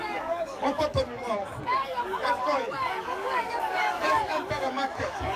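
Speech and crowd chatter: several voices talking at once, with a man speaking into a handheld microphone among them.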